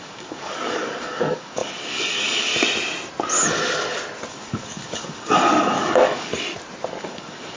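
A hake brush scrubbing and rubbing on watercolour paper and in a paint palette, in several short strokes, with one sharp knock about five and a half seconds in, the loudest sound.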